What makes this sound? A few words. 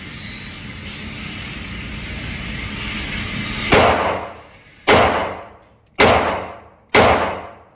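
pistol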